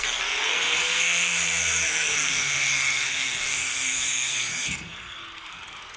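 Handheld angle grinder grinding a steel bracket, a loud steady hiss that stops about four and a half seconds in. The disc is then lifted off the metal and the motor winds down, its pitch falling.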